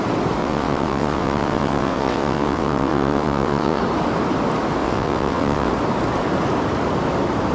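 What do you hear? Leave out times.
Steady rush of a fast mountain river running over rocks and riffles.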